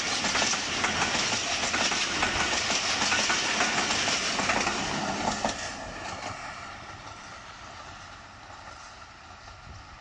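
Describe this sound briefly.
Diesel-hauled passenger express train passing at speed: the locomotive comes up.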